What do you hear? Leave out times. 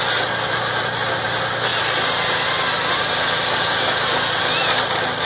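MB trac 1000 tractor's six-cylinder diesel running steadily at a constant speed, powering a Vimek G30 tree processor.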